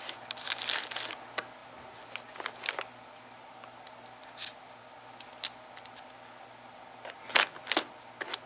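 Soft crinkling and rustling of plastic packaging bags handled by hand. The crinkles come thick at first, thin out to a quiet stretch in the middle, and return as a couple of sharper crinkles near the end.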